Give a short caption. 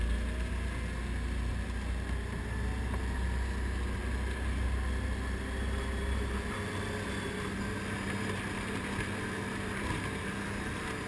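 ATV engine running steadily while the quad is ridden, with wind and tyre noise.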